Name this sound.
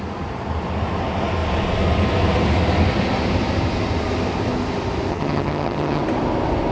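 diesel locomotive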